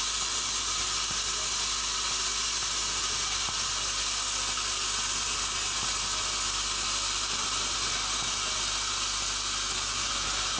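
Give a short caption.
Hardware packing machine running with its vibratory bowl feeders: a steady, dense, hiss-like chatter of small metal screws and fittings vibrating through stainless-steel bowls and chutes.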